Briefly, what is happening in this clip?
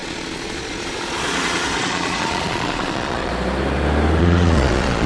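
Road vehicles passing.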